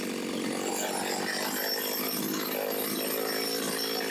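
Small two-stroke G2550 top-handle chainsaw engine idling steadily at a low pitch, settled after a rev.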